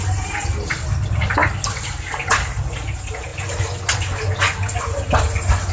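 Dry groundbait powder shaken out of a plastic bag into a plastic basin, the bag rustling as the powder pours, with scattered light clicks and taps.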